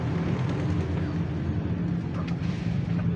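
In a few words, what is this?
bird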